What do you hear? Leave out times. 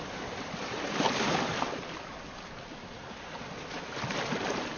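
Surf washing onto a seashore.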